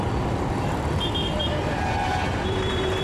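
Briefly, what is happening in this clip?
Busy street traffic of auto-rickshaws, motorbikes, buses and cars running steadily, with frequent short high-pitched horn toots sounding throughout.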